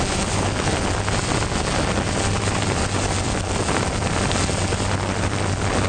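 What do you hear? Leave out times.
DJI Phantom 2 quadcopter's motors and propellers running with a steady low hum, picked up by the camera mounted on the drone, with wind rushing over the microphone.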